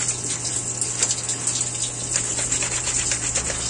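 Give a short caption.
A soapy wet cloth being scrubbed and wrung by hand in a laundry sink, with water splashing and irregular small wet slaps, over a steady low hum.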